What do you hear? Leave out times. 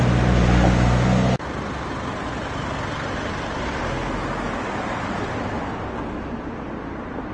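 Heavy diesel vacuum tanker truck running as it drives past and away, its engine a steady low hum over tyre and traffic noise.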